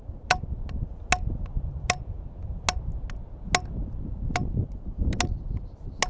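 A length of PVC pipe used as a fish club striking a fish's head again and again: eight sharp knocks, evenly spaced a little under a second apart, each with a short hollow ring. A low rumble of wind runs underneath.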